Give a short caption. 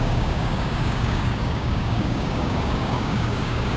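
Road traffic on a busy city street: a steady wash of passing cars' engine and tyre noise.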